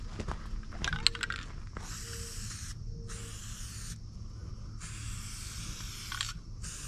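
Aerosol spray-paint can hissing in four short bursts, each about a second or less, marking a tree for cutting. A brief rattle comes just before the first burst.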